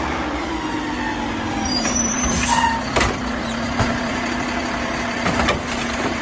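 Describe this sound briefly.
Mack LEU garbage truck's diesel engine running as it pulls up and works its Curotto-Can arm.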